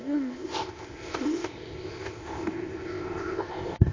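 Brief, high-pitched vocal sounds from a young child, near the start and again about one and a half seconds in, over a steady low rumble with a few light clicks.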